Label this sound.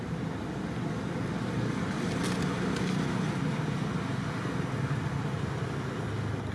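ambient noise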